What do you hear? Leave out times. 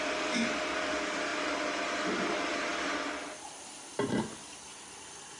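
Electric hand mixer running steadily as it whips hot potatoes into mashed potatoes.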